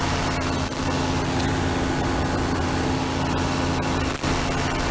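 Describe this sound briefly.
Powered parachute's engine and propeller running steadily at cruise power, a constant drone with an even pitch.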